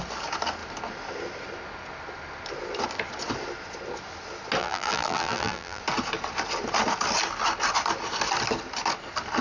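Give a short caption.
Stiff card being handled and pressed together by hand: irregular crinkles, taps and clicks of paper card.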